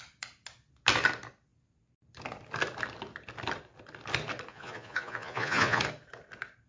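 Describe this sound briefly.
Plastic toy fruit halves being pulled apart at their hook-and-loop pads.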